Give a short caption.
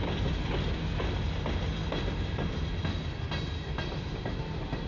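Norfolk Southern coal hopper cars rolling past, steel wheels running on the rails with a steady low rumble and repeated clicking over the rail joints, and a thin high ringing from the wheels.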